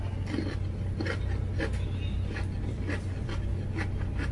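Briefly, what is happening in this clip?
Close-up eating sounds.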